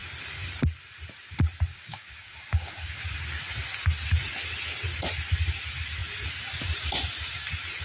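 Outdoor ambience of a steady high-pitched hiss with scattered, irregular knocks and crunches, cut off abruptly near the end.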